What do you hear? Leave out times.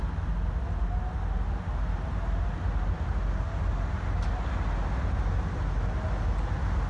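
Steady low rumble of road traffic, cars and trucks passing on the bridge.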